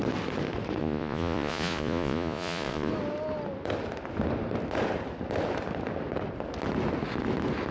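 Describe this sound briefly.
Many fireworks and firecrackers going off at once all around: a dense, unbroken crackle of overlapping bangs and pops.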